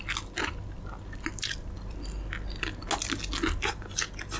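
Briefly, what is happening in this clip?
Crunching bites and chewing of crispy fried chicken, with many irregular crisp crackles.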